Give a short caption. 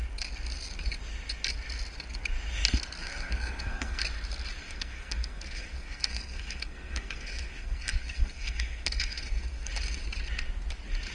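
Skate roller skis rolling on asphalt, with ski-pole tips striking the pavement in sharp clicks at irregular intervals over a steady low rumble.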